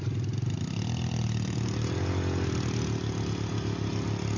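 ATV (quad bike) engine running close by while riding, its pitch rising about a second in and then holding steady.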